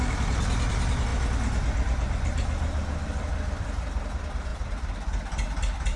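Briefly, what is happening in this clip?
Diesel engine of a 1992 Escort 335 tractor running at a low idle while the tractor is driven slowly, its beat pulsing evenly.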